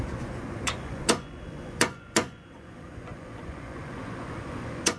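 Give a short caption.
Sharp metallic hammer blows on a steel punch driving against a seized, rusted hub bolt in a Dodge Dakota steering knuckle. There are two pairs of strikes.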